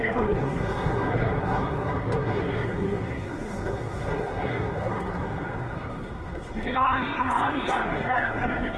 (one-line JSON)
{"title": "Misraħ ir-Repubblika, Żejtun, Malta - prayer and procession in the streets", "date": "2017-04-07 18:20:00", "description": "The devotion towards the Passion of Jesus Christ has strong roots in Malta. When the Knights of St. John came to the Maltese Islands in 1530, they brought with them relics of the Passion, which helped to foster this devotion among the people.\nStreet procession, prayer amplified from inside the church, footsteps\n(SD702, DPA4060)", "latitude": "35.86", "longitude": "14.53", "altitude": "56", "timezone": "Europe/Malta"}